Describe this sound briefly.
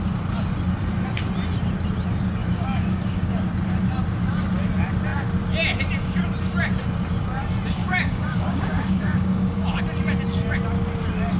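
M4 Sherman tank's engine idling with a steady low rumble.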